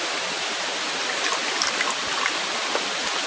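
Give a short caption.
Steady hiss of rain falling, with a few faint scattered ticks.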